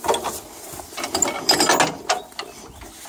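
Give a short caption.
Tractor three-point hitch being worked while a plough is attached.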